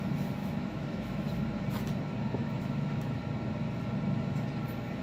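Steady low hum of room background, with a few faint clicks.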